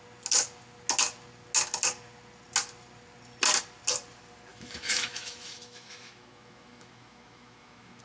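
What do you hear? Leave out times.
Hands-on work on a small tool's parts. A run of sharp clicks and clinks comes first.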